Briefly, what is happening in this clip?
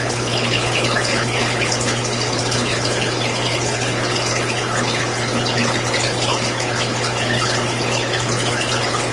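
Saltwater reef aquarium's circulating water trickling and splashing steadily, over a steady low hum from its pump and filtration equipment.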